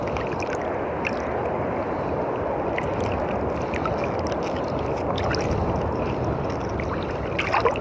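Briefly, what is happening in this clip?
Choppy sea water sloshing and lapping close by, a steady wash.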